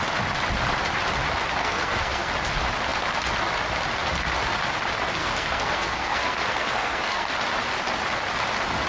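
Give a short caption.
Steady rain falling in an even hiss.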